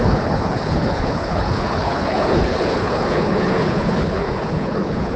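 Whitewater rapids rushing around a raft: a steady, unbroken rush of churning river water.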